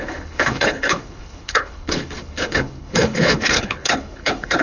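Steel pry bar levering and scraping against a lubricated rubber exhaust hanger as it is worked off its metal hanger rod: a string of short, irregular scrapes and rubbery squeaks.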